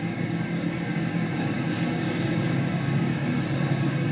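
Steady low rumble of an MD-80 jet airliner's engines as it rolls down the runway just after landing.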